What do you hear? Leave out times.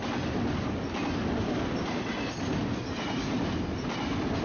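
Double-stack intermodal freight train passing at speed: steel wheels on rail make a steady loud rumble, with the well cars rattling and irregular clicks and knocks from the wheels.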